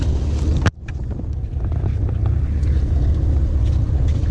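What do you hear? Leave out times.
Sportfishing boat's engine running with a steady low rumble, mixed with wind on the microphone.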